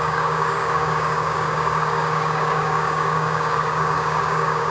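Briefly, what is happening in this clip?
Boat engine running at a steady, unchanging hum, heard from on board while under way, with a faint hiss over it.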